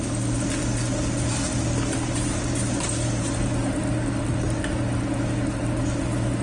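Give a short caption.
Steady low hum of a running motor, with a few light clicks and taps scattered through.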